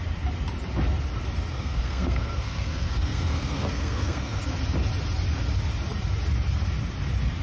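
Steam-hauled train of passenger coaches pulling slowly away, with a low rumble and the wheels clicking over rail joints about once a second.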